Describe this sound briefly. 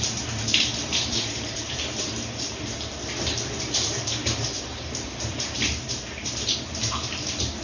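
Shower running: a steady spray of water with irregular splashes.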